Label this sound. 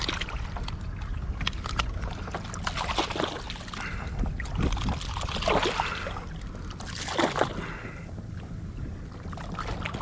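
water lapping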